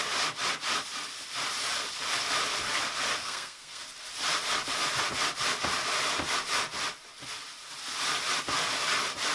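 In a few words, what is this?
leaf rubbing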